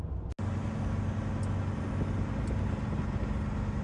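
Truck driving, heard from inside the cab: a steady low drone of engine and road noise with a constant hum. The sound cuts out for an instant about half a second in, then comes back louder.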